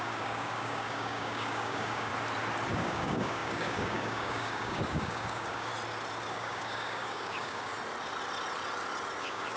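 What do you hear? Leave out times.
Electric motor and gear drive of an Axial RC Jeep Cherokee crawler whining as it is driven over crusted snow.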